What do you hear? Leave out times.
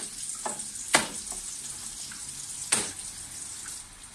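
Minced chicken being beaten by hand, lifted and slapped down onto a plate.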